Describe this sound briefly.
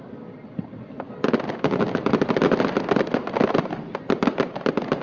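Aerial fireworks bursting in a dense run of rapid crackling pops and bangs.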